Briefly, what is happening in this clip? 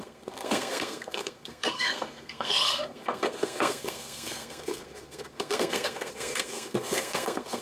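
A cardboard mailer box being opened and handled on a wooden desk.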